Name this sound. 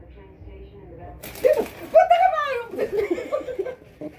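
laughter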